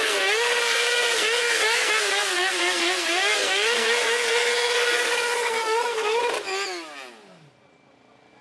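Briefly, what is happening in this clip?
Sportbike engine revving hard and held high, its pitch wavering up and down.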